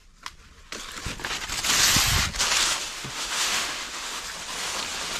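Close rustling and crunching noise with a few soft knocks, loudest about one and a half to two and a half seconds in.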